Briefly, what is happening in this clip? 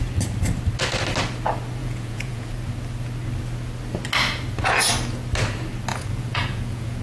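Small clicks, taps and light scrapes of a precision screwdriver and tiny parts against an opened iPhone 8 Plus during disassembly. They come irregularly.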